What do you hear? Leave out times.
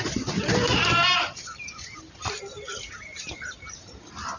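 Goats bleating.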